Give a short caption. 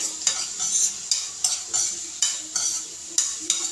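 Diced food frying and sizzling in a frying pan while a spoon stirs it.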